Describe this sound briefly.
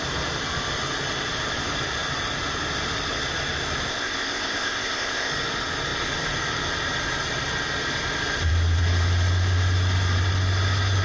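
Steady turbine whine from the Airbus A350-900's engines during pushback.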